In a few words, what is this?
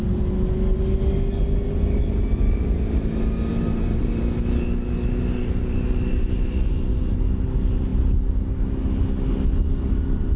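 boat engine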